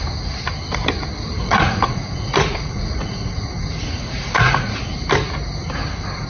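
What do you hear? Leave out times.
Scattered sharp plastic clicks and knocks from an Aiwa CD boombox being handled, its CD lid and push buttons worked.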